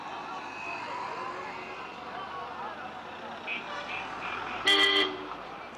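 Street traffic and crowd chatter, with a few short high beeps just after the middle, then one loud vehicle horn honk lasting about half a second near the end.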